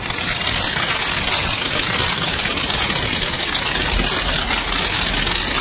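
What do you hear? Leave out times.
Ground firework fountain burning.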